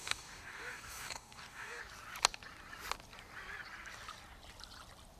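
Geese honking over and over, about one call a second, fairly faint. A few sharp clicks or knocks come in between; the loudest is about two seconds in.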